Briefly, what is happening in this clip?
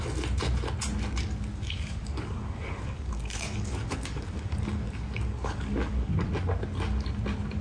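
Close-up biting and chewing of whole shell-on raw prawns dressed in chili-garlic sauce: irregular wet crunches and smacks as the shells and flesh are bitten and sucked, over a steady low hum.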